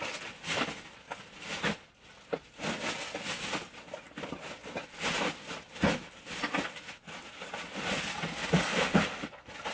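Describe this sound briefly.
Black plastic bin bag rustling and crinkling as rubbish and food packaging are picked up off the floor and stuffed in, with irregular knocks and clatters of items dropping.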